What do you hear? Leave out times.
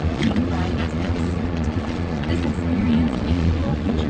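Road and tyre noise inside the cabin of a Jaguar I-Pace electric car as it drives: a steady low rumble with no engine note. A voice talks quietly underneath.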